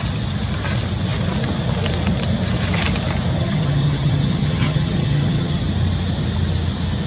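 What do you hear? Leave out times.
Steady low outdoor rumble, like distant engine or traffic noise, with a few short sharp clicks over it.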